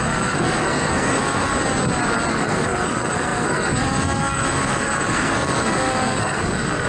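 Drifter aircraft's propeller motor running in low flight over a rush of wind noise, its pitch rising about a second in and again about four seconds in, then falling near the end, with a steady high-pitched whine throughout.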